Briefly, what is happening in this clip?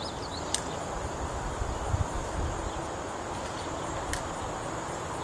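Outdoor ambience: a steady high insect drone over a low, even background noise.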